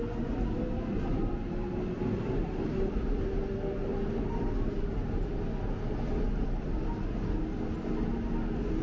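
Subway train running along the track: a steady rumble of wheels on rails with the hum of its traction motors, a few tones drifting slightly in pitch.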